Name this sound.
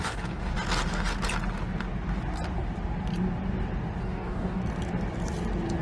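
food handling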